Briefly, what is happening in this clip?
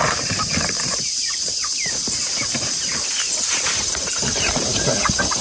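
Flock of young meat chickens clucking and peeping, with insects chirring steadily.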